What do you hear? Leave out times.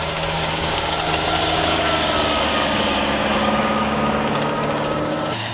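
Diesel engine of an M109A6 Paladin self-propelled howitzer (Detroit Diesel 8V71T) running steadily.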